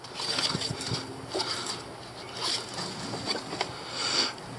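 Handling noise from a hand working among corrugated plastic wire looms and hoses at a truck's coolant temperature sensor: uneven rustling with scattered small clicks, and one sharp click about four and a half seconds in.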